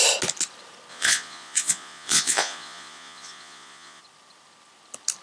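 Keystrokes on a computer keyboard: a handful of separate key clicks in the first two and a half seconds, then a pause and a few faint taps near the end.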